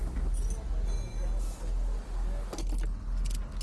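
Metal clinking and jingling, like loose hardware and tools, with a cluster of sharp clicks about three seconds in, laid over a deep bass pulse that beats about twice a second.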